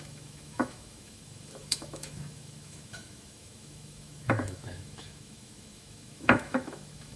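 Sharp clicks and knocks of an electric window regulator's cable and fittings being handled on a wooden workbench: about five scattered strikes, the two loudest in the second half, over a faint steady hum.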